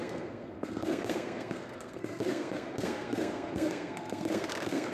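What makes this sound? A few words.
fireworks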